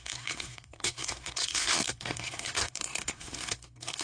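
Crinkly foil wrapper of a trading-card pack being torn open and crumpled in the hands, with a run of crackling clicks and a longer rustling tear about one and a half seconds in.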